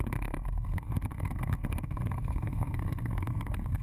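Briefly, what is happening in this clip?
Loud, steady rumble of a Power Wheels Mustang toy car being towed fast over asphalt: its plastic wheels rolling on the road and wind buffeting the hood-mounted camera.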